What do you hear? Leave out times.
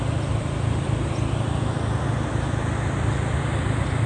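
Wind rumbling on the microphone over the steady wash of small breaking surf.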